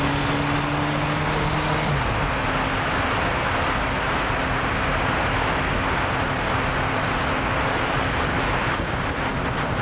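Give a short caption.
Loud, steady wind rush over a riding Yamaha Fazer motorcycle, with the bike's engine running underneath at an even cruise. The engine note climbs slightly.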